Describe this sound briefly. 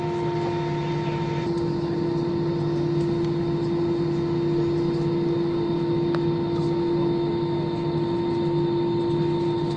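Airliner cabin noise as a Vueling Airbus A320-family jet taxis: a steady engine hum.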